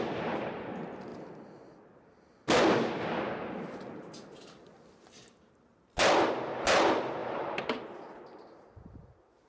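Four pistol shots, each with a long echoing tail under a wooden-roofed shooting shed: two single shots about three seconds apart, then a quick pair less than a second apart from a SCCY CPX-2 9mm pistol. A few light handling clicks follow near the end.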